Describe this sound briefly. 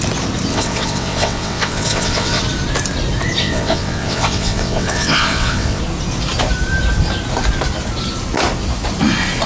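Small clicks and knocks of hands working the plastic trim around a motorcycle's fuel tank.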